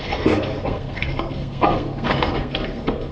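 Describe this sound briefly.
Cardboard box and its packing being handled during unpacking: rustling of cardboard with scattered knocks and bumps as parts are lifted out.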